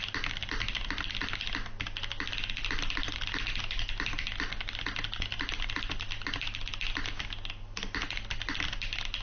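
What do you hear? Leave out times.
Fast, continuous typing on an F1-8K custom mechanical keyboard with JWK Cotton Candy switches, GMK keycaps and a polycarbonate sandwich plate with O-rings: a dense stream of keystroke clacks.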